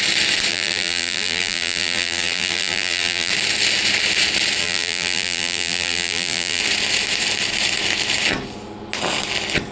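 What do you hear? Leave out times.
Stick-welding (MMA) arc crackling and sizzling steadily as a 2.6 mm LB-52U electrode burns at about 60 amps.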